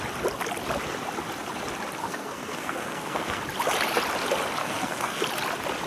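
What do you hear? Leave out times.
Small waves lapping and washing onto a sandy shore, a steady splashing wash that swells and eases irregularly.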